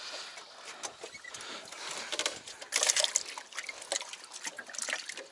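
Knocks, rustling and trickling water in a small fishing boat as an angler plays a fish just hooked on a feeder rod, with the loudest clatter about two and a half seconds in.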